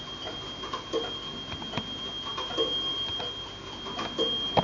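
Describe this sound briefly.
Winterhalder & Hofmeier double-fusee regulator wall clock striking the hour.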